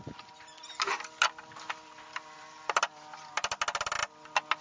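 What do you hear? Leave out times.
Claw hammer striking nails into a wooden deck plank: scattered single knocks.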